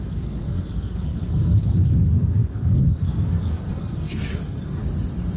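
Outdoor ambience of small birds chirping over a steady low rumble, with a short hiss about four seconds in.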